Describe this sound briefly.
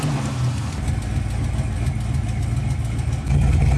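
Box Chevy's engine running and being revved, its pitch stepping up and down.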